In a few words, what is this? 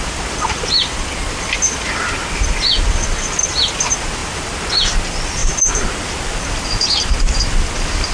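bird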